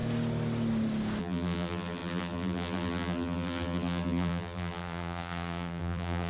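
2020 Sea-Doo Fish Pro jet ski running across open sea, its Rotax three-cylinder engine humming steadily and then dropping to a lower note about three and a half to four and a half seconds in as the craft slows. Water rushes and splashes off the hull, and wind buffets the microphone.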